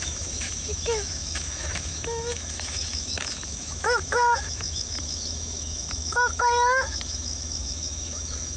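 Steady, high-pitched chorus of insects singing. A toddler's short voiced calls break in twice, about halfway and again around six and a half seconds in.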